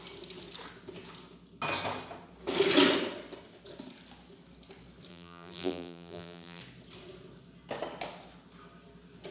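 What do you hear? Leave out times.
Dishes being washed by hand at a kitchen sink: water running from the tap in spells, with repeated clinks and clatters of plates, pots and cutlery as they are scrubbed and set in a wire dish rack.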